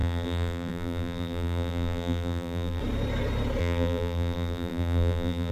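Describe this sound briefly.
Steady low rumble of a BMW R 1250 GS Adventure motorcycle under way, its boxer-twin engine mixed with wind and road noise, with a faint thin high tone over it.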